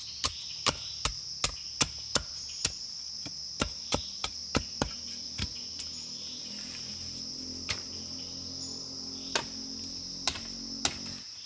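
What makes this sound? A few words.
machete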